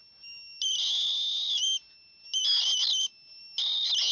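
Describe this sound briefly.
Homemade ignition-coil driver, a blocking-oscillator circuit driving an engine ignition coil, giving a steady high-pitched whine as it oscillates with its output open.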